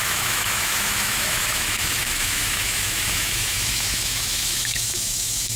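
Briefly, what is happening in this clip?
Coca-Cola poured from a can into a glass mug.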